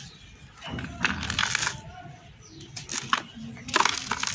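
Dry moulded yellow-soil cups crumbled between the fingers, with crumbs and powder falling into a basin: gritty crunching and crackling, loudest in two bursts, about a second in and again near the end.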